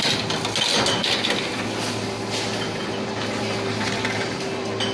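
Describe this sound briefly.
Bottle-deposit reverse vending machine running with a steady hum.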